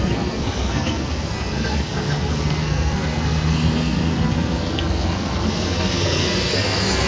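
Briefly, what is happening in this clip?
Busy roadside traffic: minibus and car engines running and passing close by.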